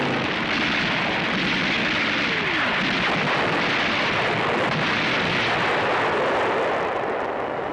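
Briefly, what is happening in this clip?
Newsreel battle soundtrack: continuous artillery fire and shell explosions with gunfire, a dense, unbroken rumble.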